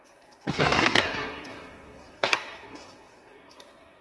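Fireworks going off: a loud bang about a second in that dies away over a second or so, then a second, sharper bang about a second and a half later.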